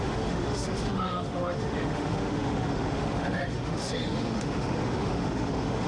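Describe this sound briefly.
Semi-truck cab at highway speed: steady engine and road noise, with a deep rumble underneath. A few short voice-like sounds break through briefly.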